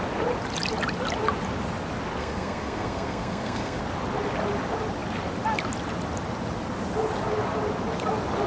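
Water lapping against the river's edge over a steady low background noise, with a few faint clicks.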